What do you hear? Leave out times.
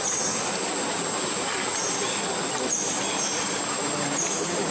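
Insects chirping in the undergrowth.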